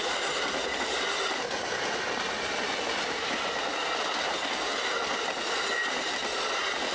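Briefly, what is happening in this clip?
Amtrak train of bilevel passenger cars rolling past a grade crossing: a steady rush of wheel and car noise with wheels clicking over the rail joints.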